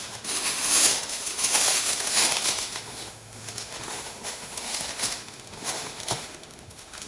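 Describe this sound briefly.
Tissue paper crinkling and rustling as a cardboard shoebox is unpacked, with light knocks from handling the box.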